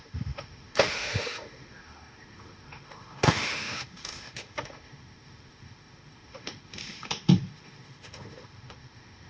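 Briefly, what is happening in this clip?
Scattered clicks and knocks of plastic and metal parts being handled inside an opened LCD projector.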